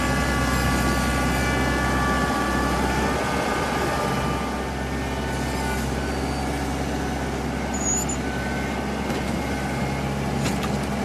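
Compact tractor engine running steadily under load while working a front-end loader, with a high whine over it in the first half that fades away. A few sharp clanks near the end.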